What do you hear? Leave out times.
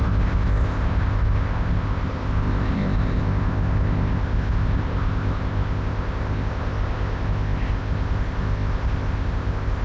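Outdoor city-street ambience: a steady low rumble of traffic and street noise.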